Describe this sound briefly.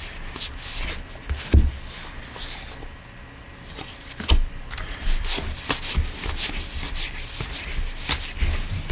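A stack of 2019 Topps Allen and Ginter baseball cards flipped through by hand, each card sliding off the pack with a quick papery rustle and click. A few dull thumps come as cards are set down on the table.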